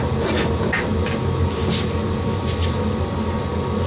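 Small clicks and taps of connectors and a ribbon cable being handled and pushed onto a stepper-motor driver circuit board, with one sharp click about half a second in and a few fainter ticks after, over a steady background hum.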